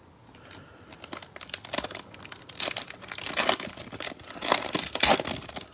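The wrapper of a Bowman Chrome baseball card pack crinkling and tearing as it is ripped open by hand. It is a rapid crackle of small snaps that builds from about half a second in and is loudest in the second half.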